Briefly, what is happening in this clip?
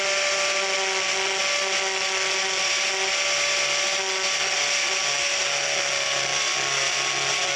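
Parkside PSBM 750 B3 750-watt hammer drill with an 8 mm masonry bit, running under load as it drills into a very hard old concrete block.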